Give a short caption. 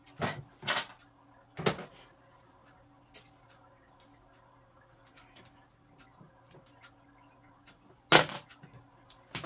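Mahjong tiles and plastic chips clacking.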